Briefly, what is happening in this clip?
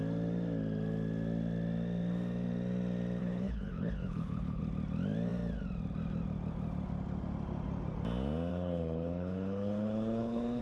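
Triumph Street Triple's three-cylinder engine pulling hard along the highway.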